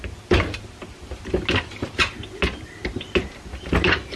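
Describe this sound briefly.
Irregular metal clicks and clunks from a Cross double-spool hydraulic control valve being handled and worked by hand, its levers and spool parts knocking against the valve body.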